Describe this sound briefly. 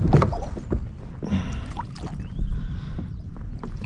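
Knocks and water slapping against a plastic fishing kayak while a hooked fish is played up alongside it.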